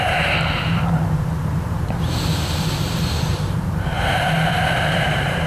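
Slow, audible human breathing in a stretch hold: an out-breath, a longer, higher-sounding in-breath starting about two seconds in, then another out-breath.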